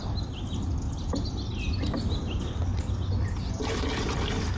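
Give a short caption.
Gasoline mixed with black powder being poured from a glass jar into a clear plastic fuel tank.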